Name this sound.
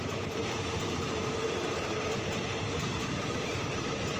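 train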